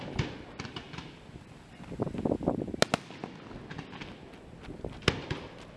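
Fireworks display: aerial shells bursting in a run of sharp bangs, with a spell of rapid crackling about two seconds in and the loudest bangs around three seconds and a little after five seconds.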